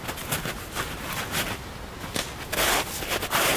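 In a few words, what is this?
wood rubbing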